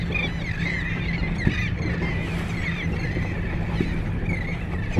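Many short overlapping calls from a seabird nesting colony, over the steady low hum of a boat's motor running.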